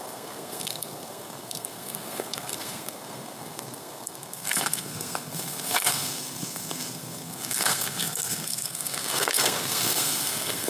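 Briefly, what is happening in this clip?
Knife cutting twigs off a thin branch.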